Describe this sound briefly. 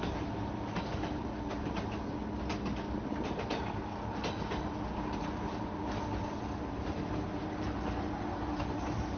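White Pass & Yukon Route narrow-gauge passenger train running on the track, heard from an open car platform: a steady rumble of wheels on rails.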